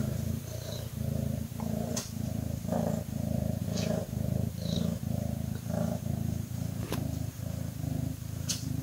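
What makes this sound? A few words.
cat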